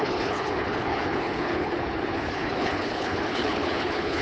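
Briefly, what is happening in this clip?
Airbus A380 on final approach with gear down, its four jet engines running at approach thrust as it passes low and close.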